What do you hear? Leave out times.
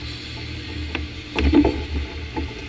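Boat under way on twin outboard motors, a steady low drone, with scattered knocks and rattles on board.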